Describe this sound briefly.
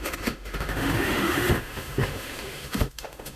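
Packing tape on a cardboard box being slit along its seam.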